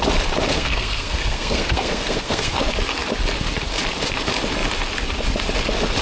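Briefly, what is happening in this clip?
Bicycle rolling down a rocky dirt track, its tyres crunching over stones and the bike rattling with many irregular knocks over a constant low rumble.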